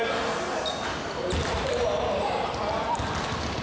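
A basketball thumps once on the hardwood court about one and a half seconds in, amid indistinct voices echoing in a large gym.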